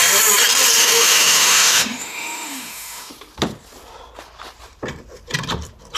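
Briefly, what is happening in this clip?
Handheld rotary multitool running at high speed, cutting into the sheet steel of a Citroën 2CV's A pillar.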